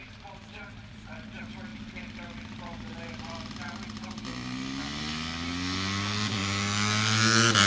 Silverstone Circuit, Towcester, UK - british motorcycle grand prix 2021 ... moto three ...
moto three free practice three ... copse corner ... dap 4060s to Zoom H5 ...
England, United Kingdom